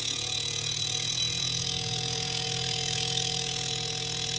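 LG BMG089NHMV smart inverter refrigerator compressor running steadily in test mode 1, a low hum with faint higher tones over it. It has started and is running under the test-mode command, the sign that the compressor is not defective.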